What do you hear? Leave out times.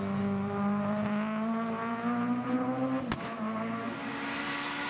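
Rally cars at full throttle on a tarmac stage, with the Skoda Fabia rally car first. The engines rev up hard, and each pitch climb breaks off and drops back as the next gear goes in. A few short sharp cracks sound between shifts.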